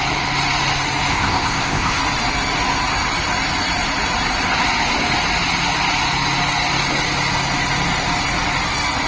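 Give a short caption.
Vertical band sawmill running steadily, a continuous mechanical drone with a steady high whine, as red meranti timber is fed through the blade.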